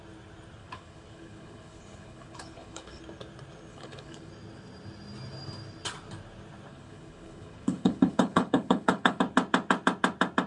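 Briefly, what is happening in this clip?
Pestle pounding green cardamom pods in a white mortar.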